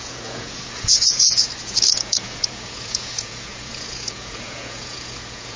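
Long-haired tabby cat purring steadily, a continuous low rumble. About a half to two and a half seconds in, a quick run of sharp scratchy rustles, the loudest sounds here.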